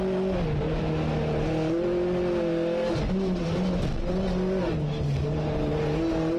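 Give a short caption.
Skoda Fabia Super1600 rallycross car's engine heard from inside the cockpit, revving hard and repeatedly climbing and dropping in pitch as the driver shifts up under acceleration and down for corners.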